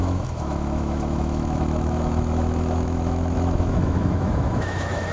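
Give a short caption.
Motorcycle engine running at a steady pace.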